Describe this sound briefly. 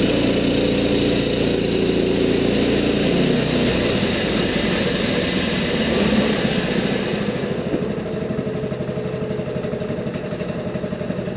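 Wood-Mizer portable band sawmill's gas engine idling.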